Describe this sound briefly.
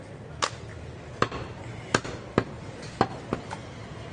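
Butcher's cleaver striking a wooden log chopping block while cutting goat meat: sharp, uneven knocks, about nine in all.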